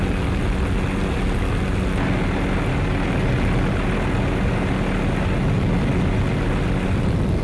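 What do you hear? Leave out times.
MD 530F Cayuse Warrior light helicopter in flight: a steady drone of its rotors and single turboshaft engine, with several held tones over the rush of noise.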